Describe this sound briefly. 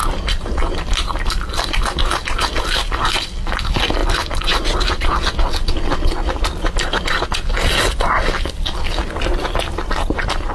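Close-miked biting and chewing of roasted ribs, a dense, irregular run of wet mouth clicks, smacks and crackles.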